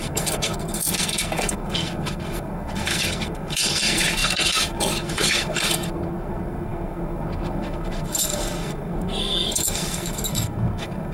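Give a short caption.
Steel fork clinking and scraping against a stainless steel bowl and plate, over a steady low hum.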